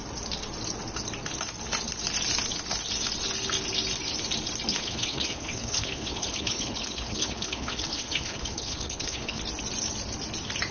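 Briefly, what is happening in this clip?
Spring rolls shallow-frying in hot oil in a pan.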